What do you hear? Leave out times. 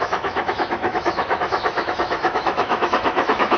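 Steam locomotive approaching while working under steam, its rapid, even exhaust beats growing steadily louder as it nears.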